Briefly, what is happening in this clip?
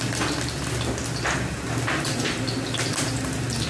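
A little oil and water heating in a wok over a gas burner, crackling and spitting with irregular sharp pops over a steady low hiss and hum.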